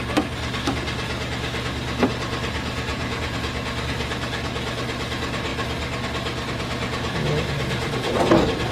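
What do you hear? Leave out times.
Steady low hum of running workshop machinery, broken by a few sharp clunks and handling knocks at a grommet press as grommets are set into a floor mat.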